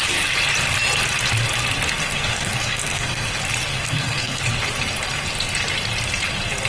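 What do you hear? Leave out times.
Batter-coated chicken pieces sizzling steadily in hot oil in a steel kadhai over a medium gas flame.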